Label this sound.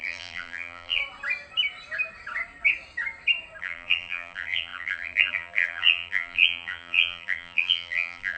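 songbird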